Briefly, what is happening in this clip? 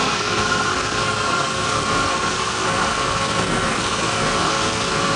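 A racing powerboat's engine running hard at steady high revs, heard on board over the rush of wind and water.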